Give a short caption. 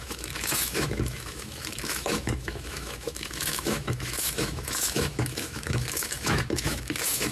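Hands squeezing, stretching and tearing slime, making dense, irregular crackles, pops and sticky tearing sounds.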